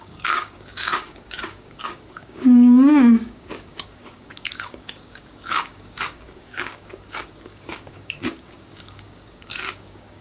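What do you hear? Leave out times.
A person biting and chewing air-fried potato fries, a run of short crunches.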